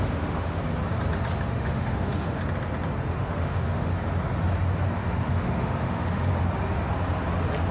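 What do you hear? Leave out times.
Fire engines running steadily: an even low rumble with a few faint ticks above it.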